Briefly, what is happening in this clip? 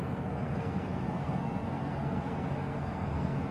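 Scania Wright Solar single-deck bus travelling at a steady speed, heard from inside the passenger saloon.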